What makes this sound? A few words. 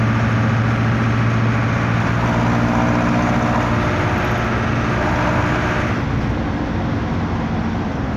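diesel engine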